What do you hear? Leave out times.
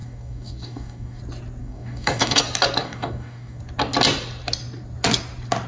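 Red-handled diagonal wire cutters snipping through the rubber-sheathed wiring harness cable of a Honda CBR600F4i ignition switch.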